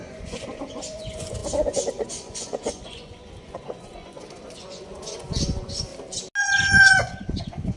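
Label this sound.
rooster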